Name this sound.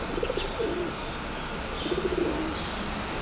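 pigeon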